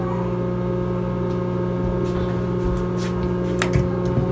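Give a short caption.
A faint, steady electrical hum.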